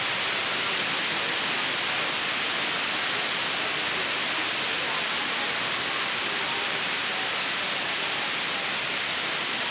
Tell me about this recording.
Sounds from the artificial waterfall on Paley Park, a small pocket park designed by Robert Zion (1967).